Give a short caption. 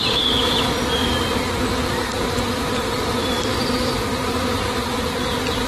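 Swarm of honey bees flying, a steady many-winged hum.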